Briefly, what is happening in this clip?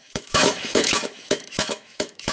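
Slide hammer bearing puller clanking metal on metal.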